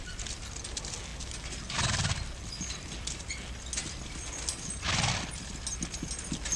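Six-horse hitch of Percheron draft horses pulling a plow, heard faintly: two short hissing bursts about one and a half and four and a half seconds in, over a low rumble, with a few low thumps near the end.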